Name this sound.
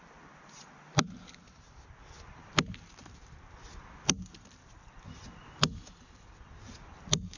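axe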